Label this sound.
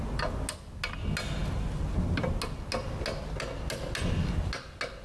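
metal tapping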